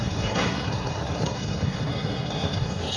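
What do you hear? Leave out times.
Busy road traffic running steadily, with vehicle horns sounding briefly a few times.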